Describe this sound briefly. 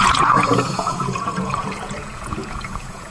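Scuba diver breathing through a regulator underwater.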